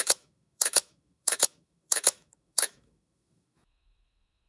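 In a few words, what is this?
camera shutter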